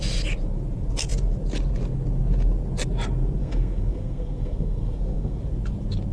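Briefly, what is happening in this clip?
Crisp panipuri shells crunching while being chewed and cracked open by hand, close to the microphone: many short, irregular crackles.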